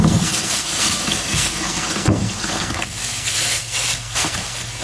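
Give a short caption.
Kitchen tap running into a sink as bell peppers are washed under the stream.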